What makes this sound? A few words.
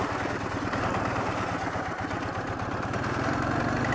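motorcycle engine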